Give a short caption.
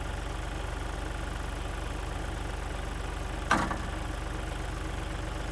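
Tractor engine running steadily under a box blade on an icy driveway.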